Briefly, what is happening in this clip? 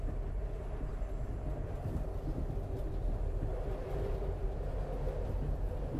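A SEPTA Market-Frankford Line train running at speed on the elevated track, heard from inside the car: a steady low rumble of wheels on rail with a droning tone that wavers slightly in pitch, and scattered faint clicks.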